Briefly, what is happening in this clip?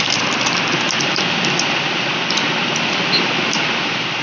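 Scattered light clicks and taps of fingers handling a cardboard box.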